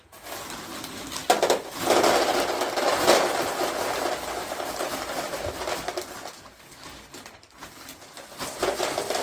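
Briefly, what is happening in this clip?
Plastic bag rustling and crinkling as it is handled.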